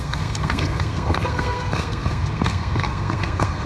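Footsteps of two people running away across concrete: a string of quick, irregular steps.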